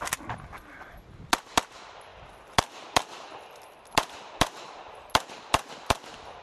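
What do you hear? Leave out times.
Rapid pistol fire from a SIG P320 fitted with a Grey Guns Lockwood slide kit during a USPSA stage run.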